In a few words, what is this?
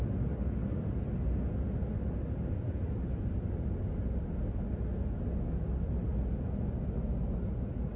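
car wash dryer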